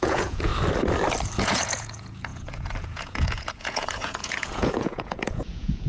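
Plastic tackle tray being rummaged: lures and hooks clatter against the plastic, with several sharp clicks about five seconds in.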